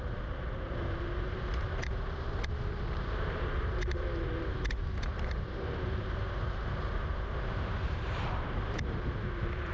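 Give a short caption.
Riding noise from a Kugoo G-Booster electric scooter on the move: wind buffeting the microphone with road rumble, and a thin wavering whine from the hub motors.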